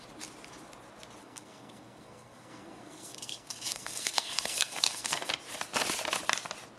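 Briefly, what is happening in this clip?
Paper and thin cardboard packaging handled and unfolded by hand.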